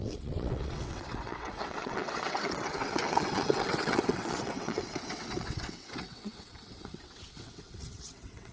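Knobby tyres of a remote-controlled electric lawn mower conversion crunching over gravel as it drives past, loudest as it passes close by, then fading off about six seconds in as it rolls onto grass.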